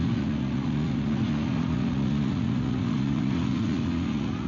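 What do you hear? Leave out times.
Several motorcycle engines, a Royal Enfield among them, held at high revs under load as the bikes pull against each other on a tow rope, rear wheels spinning in the dirt. The engine pitch wavers up and down as the riders work the throttles.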